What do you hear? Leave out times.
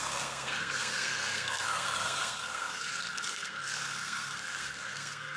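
Handheld shower sprayer at a salon shampoo basin running steadily, water spraying through hair and splashing into the basin. It makes a constant hiss with small patters and drips.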